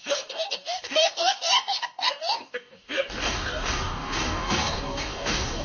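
A young child's hearty belly laugh in quick repeated bursts for about three seconds, then a loud, steady rumbling noise with a tone that rises and falls.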